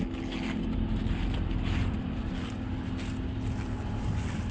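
Claas Tocano combine harvester running while standing still: a steady engine hum that does not change.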